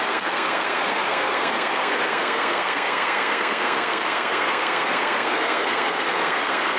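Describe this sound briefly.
Steady, even rushing noise of water with no distinct drops or splashes.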